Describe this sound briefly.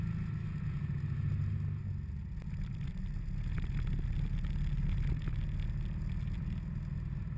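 Motorcycle engine running steadily at road speed, heard from a camera mounted on the bike.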